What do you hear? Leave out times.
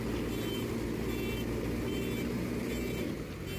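JCB 3DX Super backhoe loader's diesel engine running under load while it pulls a road roller by chain.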